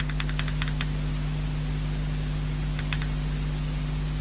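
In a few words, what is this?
radio buttons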